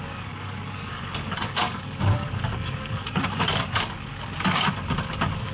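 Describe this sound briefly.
JCB 3DX backhoe loader's diesel engine running steadily as the backhoe digs into stony ground.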